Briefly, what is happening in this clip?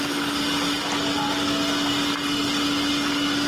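A machine hum at one steady pitch.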